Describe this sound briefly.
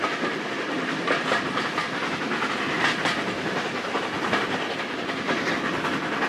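Hunslet 0-6-0 saddle-tank steam locomotive working hard up a steep bank, heard from a carriage window, with the carriage wheels clattering over the rail joints. The sound holds at a steady level throughout.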